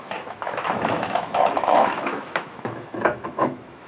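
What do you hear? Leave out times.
Brush strokes scuffing across a painting at an easel, in three short spells of scratchy rustling, with scattered clicks and knocks of tools handled against wood.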